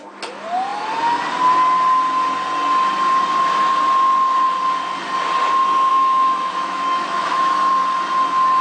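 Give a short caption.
Hoover Dust-Cup U4302 upright vacuum cleaner switched on with a click.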